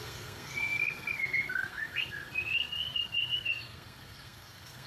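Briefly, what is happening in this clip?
White-rumped shama (murai batu) singing.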